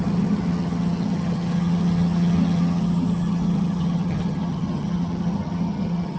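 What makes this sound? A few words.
bus engine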